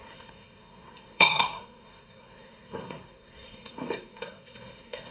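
A stainless steel tumbler and kitchen utensils being set down and handled: one sharp metallic clink about one and a half seconds in, then a few lighter knocks.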